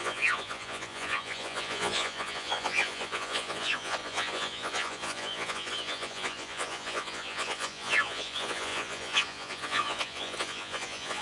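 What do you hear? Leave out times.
Light rain pattering on a pond surface in many small, quick ticks.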